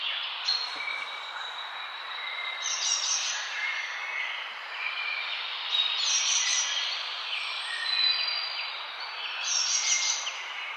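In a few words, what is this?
birds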